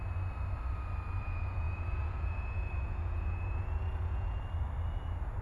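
Blade 120 SR micro RC helicopter in flight, its electric motor and rotors giving a thin steady whine. The whine rises slightly in pitch about three and a half seconds in and dips again near the end, over a steady low rumble.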